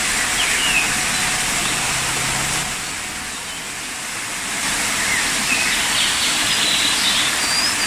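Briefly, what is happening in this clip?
Steady rush of a flowing stream, with small birds chirping over it.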